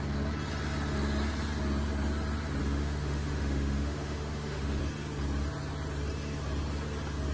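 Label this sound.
bulldozer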